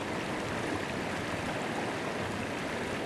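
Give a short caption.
Shallow, rocky stream rushing over boulders in small white-water riffles: a loud, steady rush of flowing water that does not change.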